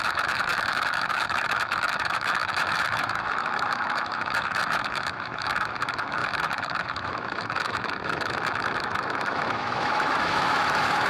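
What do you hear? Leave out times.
Onboard sound of a motorcycle riding a race circuit: wind rushing over the microphone, with the bike's engine underneath rising and falling in pitch as it speeds up and slows for the corners.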